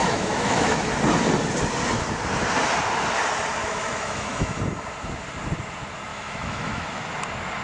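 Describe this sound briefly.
Freight train running through at speed.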